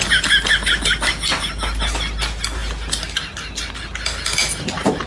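Chopsticks clicking and scraping against a ceramic bowl in quick, uneven taps as a man eats fast from it, with slurping and chewing.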